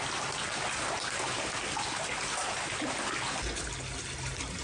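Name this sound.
pond water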